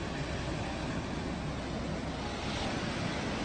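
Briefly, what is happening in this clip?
Steady rush of ocean surf breaking on a beach.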